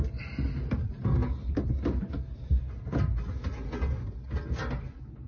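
Aluminium storage box being handled and opened: a string of irregular metallic clicks and knocks over a low rumble.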